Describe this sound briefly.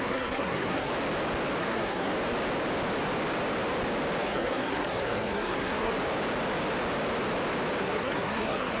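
Loud, steady rushing of fast-flowing floodwater, an even noise without a break.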